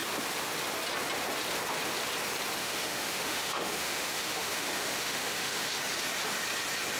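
Achenseebahn rack steam locomotive No. 3 giving off a steady hiss of steam as it backs slowly up to the carriage, with a few sharp knocks, the loudest about three and a half seconds in.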